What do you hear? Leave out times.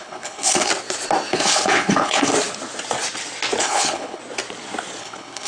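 Shrink-wrapped cardboard boxes of trading cards being moved and restacked by hand: irregular knocks and scrapes of cardboard with short crinkles of the plastic wrap.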